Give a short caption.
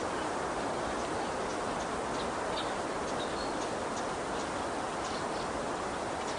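Small birds chirping now and then over a steady outdoor background hiss.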